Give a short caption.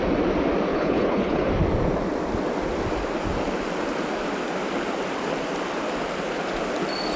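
Steady rush of river water running over shallow riffles.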